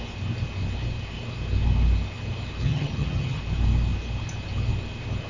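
Low, uneven rumble that swells and fades every second or so, over a steady hiss and a faint, steady high-pitched whine.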